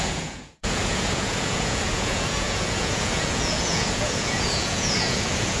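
Steady rushing roar of a large waterfall in full monsoon flow. It fades out to silence just under a second in, then comes back suddenly and runs on evenly.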